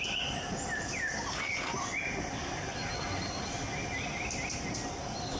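Forest ambience: several birds calling in short chirps and quick sliding notes over a steady high insect drone.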